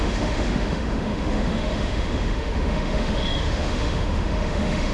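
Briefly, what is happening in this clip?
Freight cars of a CSX manifest train rolling past close by at steady speed: a steady rumble of steel wheels on rail with clickety-clack over the rail joints and occasional faint high squeals.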